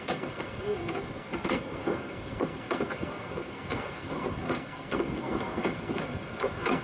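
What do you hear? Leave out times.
Hands and a screwdriver working at the plastic inner body panel of a Honda Airblade 150 scooter: scattered sharp clicks and taps of plastic at irregular intervals.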